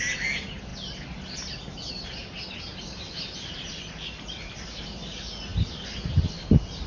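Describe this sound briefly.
Many small birds chirping and twittering together, dense and overlapping, over a steady low hum.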